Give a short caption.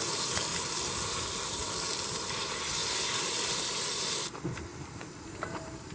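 Scallops sizzling as they sear in a hot frying pan over a portable gas-canister stove, with a few light clicks of the spatula turning them.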